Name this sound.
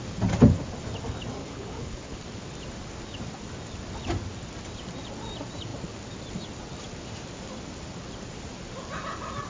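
chicken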